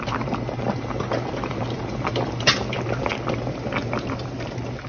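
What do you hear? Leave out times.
Two eggs frying in oil in a nonstick pan, sizzling with sharp crackles and pops.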